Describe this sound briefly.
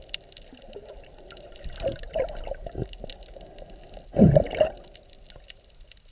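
Underwater sound picked up by a camera held below the surface: muffled, shifting sloshing and gurgling of seawater.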